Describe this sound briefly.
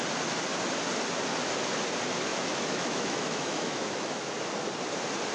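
Ocean surf washing onto a sandy beach.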